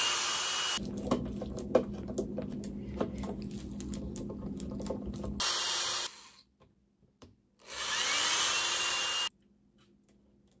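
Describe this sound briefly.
Black+Decker corded drill running in three short bursts, its motor whine rising each time it spins up, driving screws for a drawer-guide bracket. Between the first two runs there is a steady low hum with scattered light clicks.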